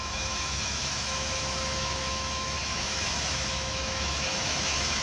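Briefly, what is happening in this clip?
Steam locomotive No. 98 letting off a steady hiss of steam without chuffing.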